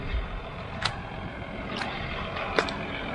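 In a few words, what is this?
footsteps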